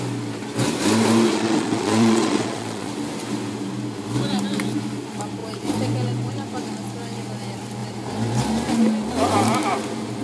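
Off-road SUV engine revving up and dropping back in repeated surges as the vehicle crawls slowly over rocks and mud.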